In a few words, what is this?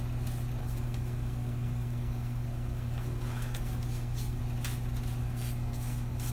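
hum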